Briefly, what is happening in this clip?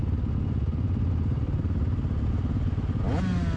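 Yamaha YZ250F's single-cylinder four-stroke motocross engine idling steadily, with a fast, even firing pulse.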